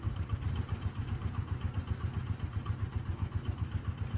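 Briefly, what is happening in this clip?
An engine running steadily at an even speed, with a low, rapid, regular pulse.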